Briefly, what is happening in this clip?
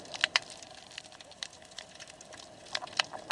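Underwater sound picked up by a submerged camera: scattered sharp clicks and crackles over a faint steady hum.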